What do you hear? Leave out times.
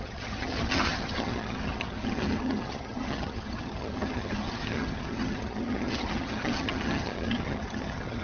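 Mountain bike riding along a leaf-covered dirt trail: wind rushing on the microphone over tyre noise on dry leaves and dirt, swelling and easing.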